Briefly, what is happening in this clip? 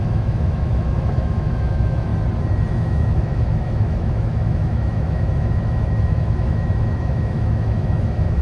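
Steady low rumble of cabin noise inside an Airbus A350 as it descends to land, with a few faint, thin whining tones held under it.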